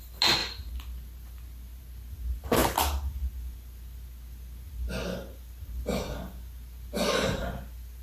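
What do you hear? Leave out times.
Handling sounds from small makeup packaging: scattered short rustles and light knocks.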